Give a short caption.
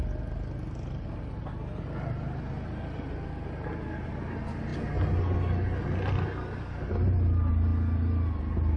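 Quad bike (ATV) engine running steadily under the rider, heard from the onboard camera.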